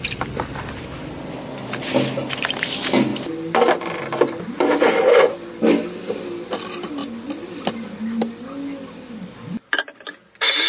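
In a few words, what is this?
band saw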